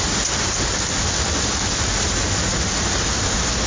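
Heavy rain pouring steadily onto a flooded street, with a couple of sharp ticks about half a second in.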